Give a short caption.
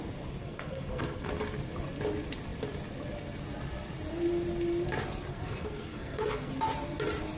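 Chopped onion with garlic and ginger frying in butter in a nonstick pot, a soft steady sizzle. A spatula stirs and scrapes the pan, giving scattered clicks and knocks throughout.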